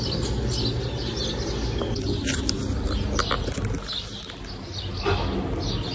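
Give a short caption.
Outdoor ambience of small birds chirping over and over, high and short, above a steady low rumble.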